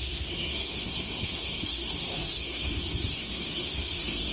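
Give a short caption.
A steady high hiss over a low rumble.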